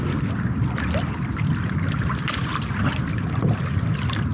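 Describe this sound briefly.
River water trickling and splashing around a stand-up paddleboard, with irregular small splashes throughout.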